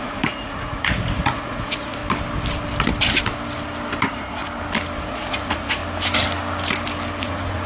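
Basketball bouncing on a concrete court: a dozen or so sharp, irregular thuds as it is dribbled and played, the loudest about half a second in and again near the end, over a steady faint hum.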